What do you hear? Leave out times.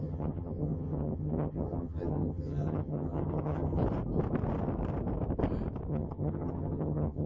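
Wind buffeting the microphone on a ferry's open deck over a steady low rumble from the moving boat, with indistinct voices in the background.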